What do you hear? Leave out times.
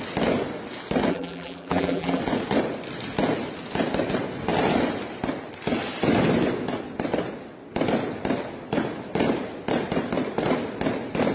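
Fireworks going off close by in a rapid, unbroken barrage.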